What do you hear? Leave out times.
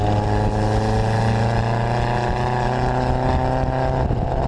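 Datsun Fairlady roadster's four-cylinder engine under way, heard from inside the open car: its note climbs as it pulls, drops back, and climbs again several times as the car works up through the gears.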